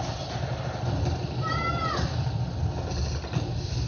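A child's short, high-pitched squeal about two seconds in, held briefly and then falling, over a steady low hum.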